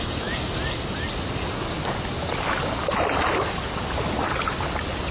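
Water splashing and sloshing, heaviest about three seconds in, as a big fish swirls and thrashes at the surface, over a steady high buzz of insects.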